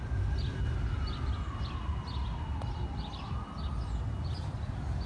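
Outdoor ambience: a steady low rumble, scattered short high bird chirps, and a faint distant siren slowly rising and falling.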